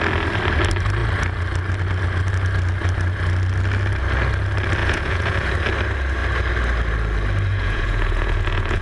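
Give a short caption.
Racing kart engine heard on board at racing speed, running hard, its revs dropping and climbing again through the corners.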